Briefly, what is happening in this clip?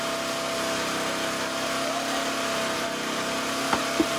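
Small petrol generator powering electrofishing gear, running steadily with an even hum.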